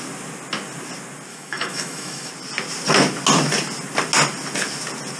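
Plastic front grille of a Toyota Hilux being worked loose from its clips by hand: light clicks, then three loud sharp clacks a little past the middle, with smaller rattles between.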